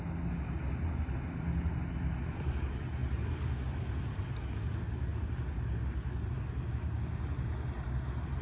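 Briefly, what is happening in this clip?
Steady low rumble of a boat engine running at idle.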